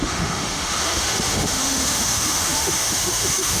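A geyser erupting: a loud rushing hiss of steam and water starts suddenly just after the start and holds steady, with people's voices faintly underneath.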